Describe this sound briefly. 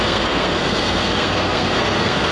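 Diesel engines of heavy hydraulic excavators, including a Cat 345CL, running steadily under working load, heard as a continuous even machinery din with a faint steady hum.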